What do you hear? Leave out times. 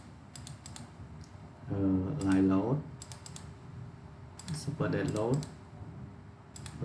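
Computer keyboard and mouse clicking in short bursts of a few quick clicks each, several times over.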